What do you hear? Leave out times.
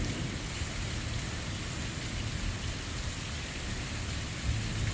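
Heavy thunderstorm rain pouring steadily onto pavement and grass.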